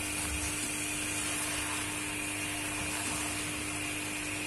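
Spinach, potato and chicken curry sizzling gently in a karahi over the flame while a wooden spoon stirs it: a steady low hiss.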